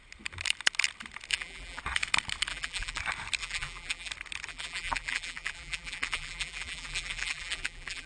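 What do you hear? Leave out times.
Water rushing and sloshing along the hull of a small homebuilt sailboat moving fast under sail, with many scattered sharp ticks of rain and spray striking the camera.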